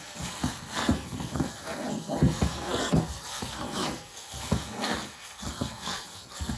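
Hands wrapped in plastic bags kneading raw sausage meat in a plastic bowl: irregular wet squishing with crinkling of the plastic.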